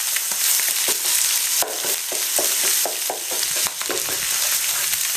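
Diced carrots, capsicum and scrambled egg sizzling in hot oil in a frying pan, while a wooden spatula stirs them, scraping against the pan about three times a second.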